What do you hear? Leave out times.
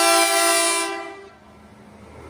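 An approaching XPT diesel passenger train sounds its horn.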